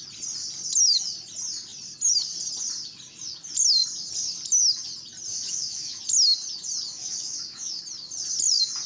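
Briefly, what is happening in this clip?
White-eyes (pleci) calling without pause: a dense stream of short, high, falling notes.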